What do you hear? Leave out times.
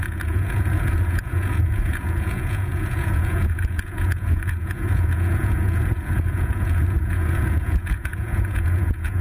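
Steady, loud low rumble of wind buffeting and road vibration picked up by a seat-post-mounted GoPro Hero 2 on a moving bicycle.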